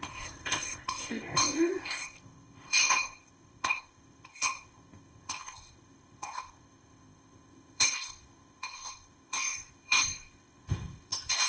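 A metal fork clinking and scraping against bowls as mashed banana is scraped off it into a stainless steel mixing bowl: irregular sharp clinks and taps with a short metallic ring, sparser in the middle.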